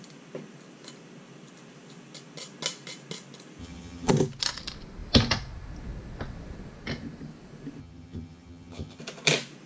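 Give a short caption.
Small metal parts being handled and fitted by hand onto an aluminium bracket: irregular clicks, taps and clatter of screws, nuts and solid state relays against the metal.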